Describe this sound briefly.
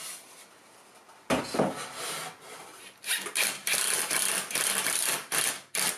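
Cordless drill-driver driving deck screws into red cedar.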